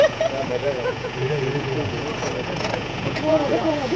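Low murmur of several people talking quietly over a steady background rumble.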